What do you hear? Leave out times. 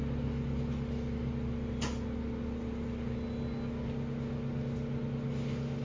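Inside a New Routemaster hybrid diesel-electric London bus: the drivetrain gives a steady low hum.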